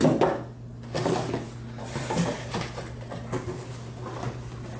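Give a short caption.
Cardboard boxes being handled: flaps rustling and scraping, and cardboard knocking, in a string of separate knocks.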